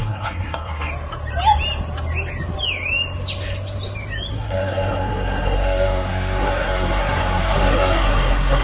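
Small birds chirping in short gliding notes over a low rumble. Then a steady vehicle engine noise that builds and is loudest about eight seconds in.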